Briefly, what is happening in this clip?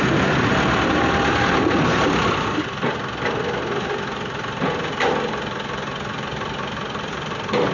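A wagon-pulling tow tractor's engine working under load.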